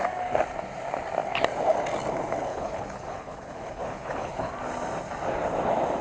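Ice skate blades gliding and scraping on rink ice: a steady scraping hiss with a few sharp clicks about a half and one and a half seconds in.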